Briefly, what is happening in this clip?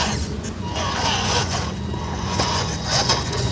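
Homemade PVC RC truck's geared motor drivetrain running steadily as the truck crawls over dirt and stones.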